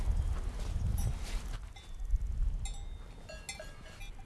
Wandern nach der Krummenalp
Wandern in Richtung Krummenalp und Restipass, noch fast eben, kein Aufstieg im Moment, Wetter ideal, nicht zu heiss und trocken